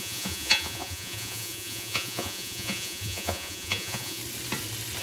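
Wooden spoon stirring lobster tails and baby potatoes in a metal pot, knocking against the pot several times, the sharpest knock about half a second in, over a low steady sizzle of the butter sauté.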